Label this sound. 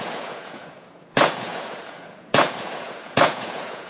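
rifle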